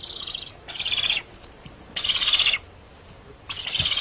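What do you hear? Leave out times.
Young northern bald ibises calling.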